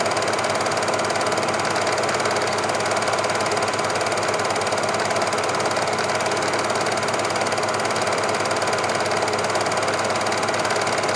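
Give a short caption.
Super 8 film projector running, its mechanism making a steady, fast, even clatter.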